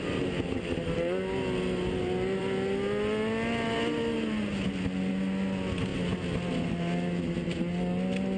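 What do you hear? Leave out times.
Ski-Doo 600 SDI two-stroke twin snowmobile engine, fitted with a Dynoport pipe and a Barker's Big Core exhaust, running under way on the trail. Its pitch rises and falls again and again as the throttle is opened and eased.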